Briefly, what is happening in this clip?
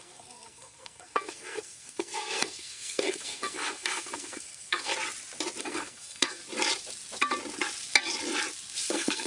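A long metal spatula scraping and stirring rice in a large metal pot as it fries, in a run of repeated sharp scrapes. Later the strokes stop and the frying rice sizzles steadily.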